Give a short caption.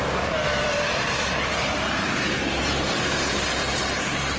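Gas cutting torch hissing steadily as it cuts through a steel rail, over a steady low engine drone.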